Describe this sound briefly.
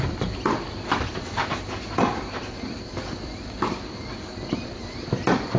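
Tennis balls struck by racquets and bouncing on the court during rallies.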